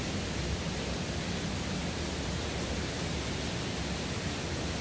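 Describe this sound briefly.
Waterfall pouring into a plunge pool.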